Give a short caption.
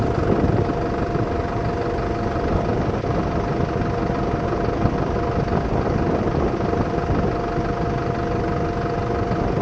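An engine running steadily, with a constant mid-pitched hum over a rushing noise.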